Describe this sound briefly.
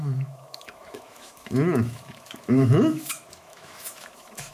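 A knife carving through the crisp skin and meat of a rotisserie-roasted goose, giving scattered crunches and crackling clicks.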